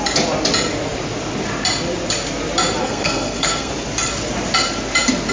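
Metal serving spoons and ladles clinking against steel buffet pots and chafing dishes: a dozen or more short, ringing clinks at an uneven pace.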